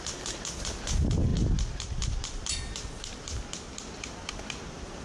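An insect calling from the grass as a rapid, regular high ticking, about five ticks a second, that stops near the end. About a second in, a brief low rumble on the microphone is the loudest sound.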